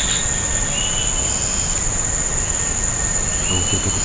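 Insects droning on one steady high-pitched note, with two faint short whistles, about a second in and near the end.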